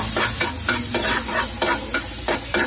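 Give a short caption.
Onion and garlic sizzling in hot oil in a wok.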